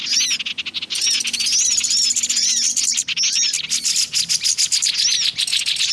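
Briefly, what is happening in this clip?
Bird-lure (pikat) recording of many small birds calling at once: a busy chorus of rapid high chips and twitters, with short arching whistled notes repeated over and over.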